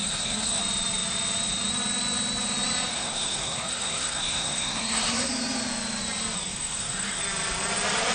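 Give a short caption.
Quadcopter drone's propellers buzzing, the pitch rising and falling as the drone changes speed.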